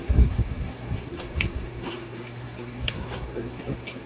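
A person chewing chocolate chip cookies, with soft mouth clicks and small crunches scattered through.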